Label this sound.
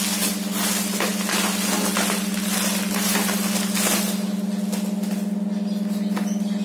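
bubble wrap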